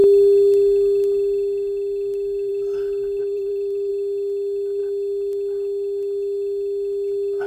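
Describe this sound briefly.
Steady sine-wave test tone, one pure mid-pitched note, played through speakers from the repaired Onkyo P-304 preamplifier.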